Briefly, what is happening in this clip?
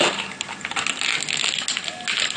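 Plastic packaging crinkling and rustling as it is opened by hand, broken by a few sharp clicks.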